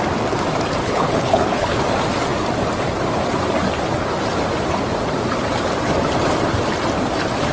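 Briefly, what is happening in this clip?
A mountain stream rushing over rocks and a small cascade, a steady splashing flow.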